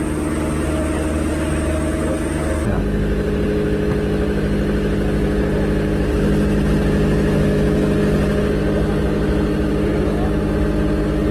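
Water taxi's engine running at a steady drone while the boat cruises, heard from on board. The engine note shifts abruptly about two and a half seconds in.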